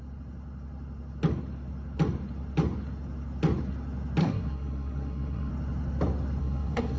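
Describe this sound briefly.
Gunshots fired in volleys.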